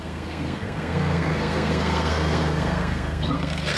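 Sewing machine running steadily and stitching through gathered fabric layers, getting louder about a second in. A sharp knock comes near the end.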